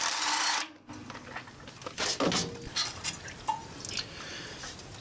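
A cordless impact driver spins a socket on a water heater's anode rod fitting, backing the old rod out, then stops abruptly about a second in. After that come a few light clicks and scrapes as the loosened rod is lifted up out of the threaded port.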